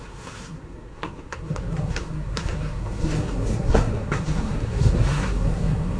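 Thin aluminium foil tray crinkling and clicking as a raw salmon fillet is set into it and pressed down by hand, in irregular sharp crackles over a low steady hum.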